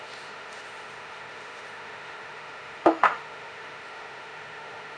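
Broth poured from a pot into a ceramic bowl of sautéed fiddlehead ferns, a faint liquid splashing in the first couple of seconds. About three seconds in come two sharp clacks in quick succession, kitchen tongs knocking against the bowl.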